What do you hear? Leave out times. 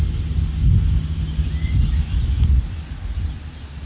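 Insects chirping in a steady, high, rapidly pulsing trill over a low rumble.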